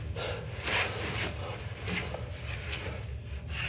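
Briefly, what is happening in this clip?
A man crawling through a narrow duct.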